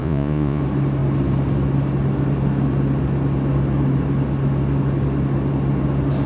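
Steady low hum over an even hiss, unchanging throughout, with no ticks or beats.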